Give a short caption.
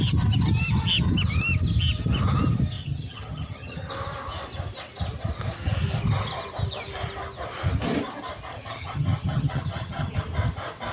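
Chickens clucking and calling.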